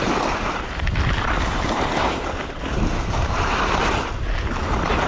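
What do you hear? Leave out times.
Skis sliding and carving down a snow slope.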